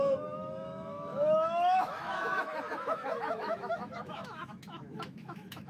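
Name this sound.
voices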